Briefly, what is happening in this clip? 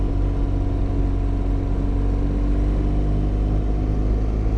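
Motorcycle engine running under way.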